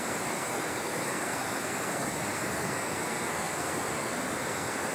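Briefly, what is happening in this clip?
Whitewater rapids of the Niagara River rushing steadily: an even, unbroken wash of water noise.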